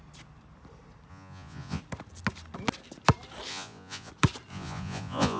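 A basketball bouncing on a concrete court, with sharp irregular bounces starting about one and a half seconds in, mixed with sneakers stepping and scuffing on the concrete.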